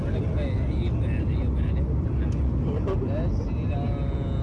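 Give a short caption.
Boeing 737 jet engines at takeoff thrust, heard from a cabin window seat.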